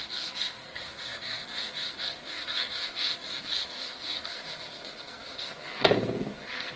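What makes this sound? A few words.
rubbing cloth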